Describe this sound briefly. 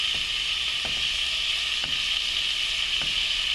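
Tomatoes, onion and garlic sizzling in oil in an aluminium pot.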